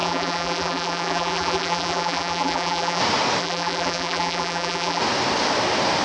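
London Underground 1938-stock tube train running past along the platform of a deep-level tube station, a steady rushing noise of wheels and motors echoing off the tiled tunnel walls, with a faint high hum through it.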